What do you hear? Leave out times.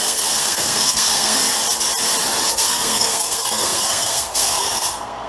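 Pro-Tek 4000 HVLP spray gun spraying base coat with a steady air hiss, run at about 25 PSI. The hiss stops briefly between passes.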